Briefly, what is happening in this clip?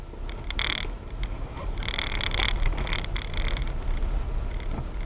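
Low rumble of a car driving slowly over a dirt yard, heard from inside the cabin.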